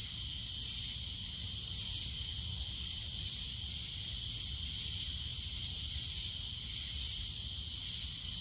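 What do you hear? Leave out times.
Night insect chorus: steady high-pitched trilling of crickets and other night insects.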